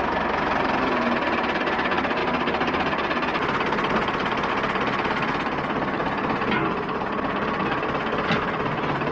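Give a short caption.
Fendt tractor's diesel engine running steadily while working the front loader.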